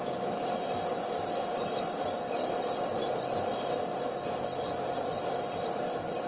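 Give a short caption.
Two-barrel Probat sample coffee roaster running steadily mid-roast, with the beans browning before first crack.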